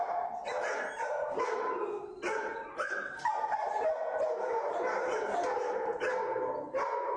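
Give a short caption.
Many kennelled shelter dogs barking at once, a loud continuous din of overlapping barks with no break.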